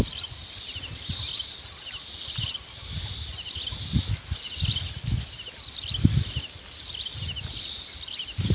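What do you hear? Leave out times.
Steady high insect buzz with clusters of short repeated chirps, over irregular low dull thumps.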